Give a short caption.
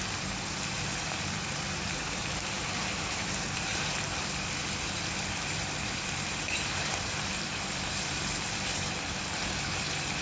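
Kangkong in adobo sauce sizzling steadily in a pan over a low steady hum.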